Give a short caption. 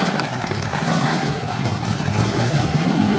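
Engines of half-ton pickup trucks in a demolition derby running hard under load.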